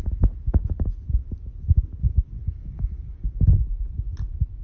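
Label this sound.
thumps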